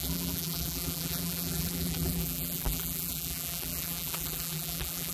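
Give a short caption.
Fern shoots (pakis) sizzling in hot oil in a black wok over a wood fire, with a few sharp pops scattered through the sizzle.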